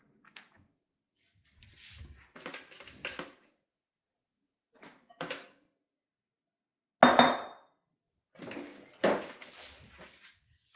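Kitchen handling sounds: an irregular string of scrapes, rustles and knocks, the loudest a sharp clatter about seven seconds in.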